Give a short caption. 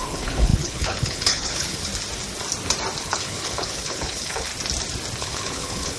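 Sliced carrots sizzling in hot oil in a wok: a steady frying hiss.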